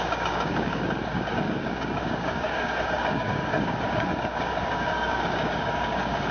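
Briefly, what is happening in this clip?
Massey Ferguson half-track tractor's diesel engine running steadily under load, driving a rear rotary tiller through dry soil.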